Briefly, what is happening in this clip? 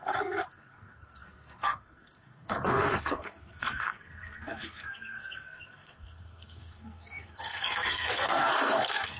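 Water spraying onto garden plants. A few scattered knocks come first.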